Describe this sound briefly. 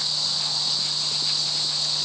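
Steady high insect buzzing from the summer field.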